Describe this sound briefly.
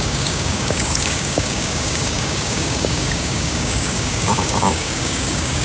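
Canada goose dabbling at the water surface, its bill making small wet slurping and filtering sounds over a steady low rumble.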